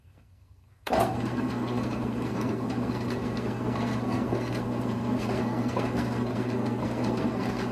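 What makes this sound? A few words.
drill press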